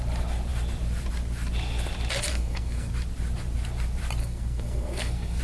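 Soft rubbing of hands or elbow working over skin in a deep-tissue massage, with a few sharp clicks, the loudest about two and a half seconds in, over a steady low hum.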